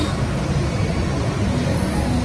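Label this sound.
weight plates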